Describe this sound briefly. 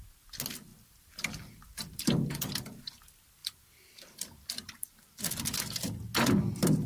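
Irregular knocks, clatter and rustling from a wire-mesh fish trap being lifted and handled in a boat.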